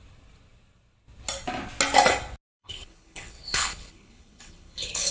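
Stainless steel kitchen vessels clattering and clinking as they are handled on a gas stovetop, in several bursts that stop abruptly near the end.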